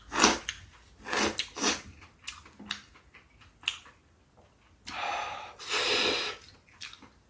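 Chewing and breathing sounds at close range, with a few short, sharp breaths early on and one long breathy exhale about four and a half seconds in.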